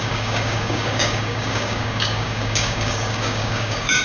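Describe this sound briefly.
A paper towel roll being handled and a sheet torn off: paper rustling with a few sharp clicks and clatters.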